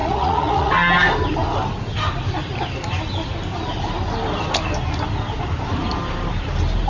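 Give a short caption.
Chickens clucking.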